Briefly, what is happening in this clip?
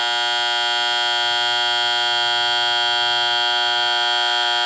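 Hoover U5280-940 vacuum's bare universal motor spinning at high speed, a steady high-pitched whine with many tones.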